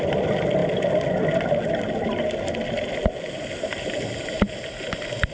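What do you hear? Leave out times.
Scuba diver's regulator breathing underwater: a hiss on each inhale.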